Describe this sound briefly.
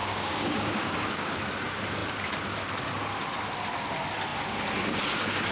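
Steady rain falling through a night thunderstorm.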